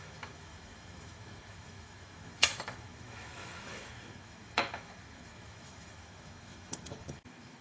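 Two sharp clinks of kitchenware, a steel ladle and a glass bowl of pancake batter being handled, about two and a half and four and a half seconds in, with a few lighter ticks. Under them a faint steady low hum that cuts off suddenly near the end.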